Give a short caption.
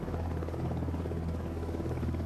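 Sea King helicopter's main rotor and twin turboshaft engines running: a steady, fast rotor beat over a low, even engine drone.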